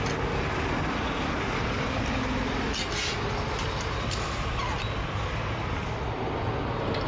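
Steady low rumble of an idling vehicle engine, with a few short sharp clicks and rattles over it.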